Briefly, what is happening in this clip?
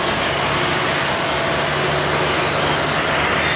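Bus running, heard from inside the passenger cabin.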